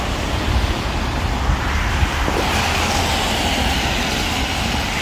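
Steady low rumble of road traffic with wind buffeting the microphone.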